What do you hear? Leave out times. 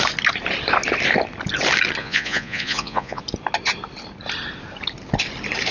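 Close chewing, biting and wet smacking as chicken wings are eaten face-first straight off the plate, with no hands: a string of irregular clicks and slurpy mouth noises.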